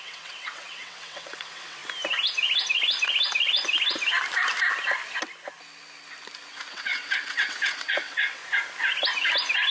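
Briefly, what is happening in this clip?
Wild turkey gobbling.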